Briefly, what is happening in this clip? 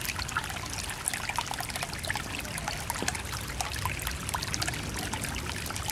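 Shallow forest creek trickling over small stones: a steady, even babble of water with many tiny splashes.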